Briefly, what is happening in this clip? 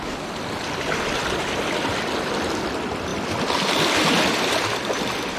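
Small sea waves washing in and breaking over shoreline rocks.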